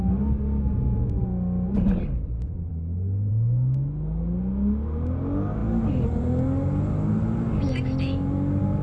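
A 2009 Nissan GT-R's twin-turbo V6 launching hard and accelerating at full throttle down a drag strip, heard from inside the cabin. The revs climb through each gear, with upshifts about 1.5, 5.5 and 7.5 seconds in. The owner says the car's clutches are slipping a little.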